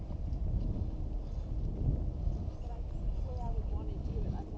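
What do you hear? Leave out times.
Wind rumbling on a body-worn GoPro's microphone, with the footsteps of hikers walking on a dirt trail.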